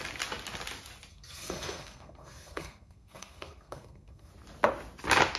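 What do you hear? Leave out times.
Plastic and paper shopping bags rustling and crinkling as they are handled and unpacked, in long stretches with many short crackles.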